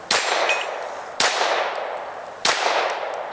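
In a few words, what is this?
pistol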